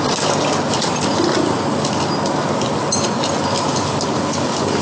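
Outdoor background with no chainsaw running: a few sharp clicks, loudest in the first half second and again about three seconds in, over a steady low hiss, with faint bird calls.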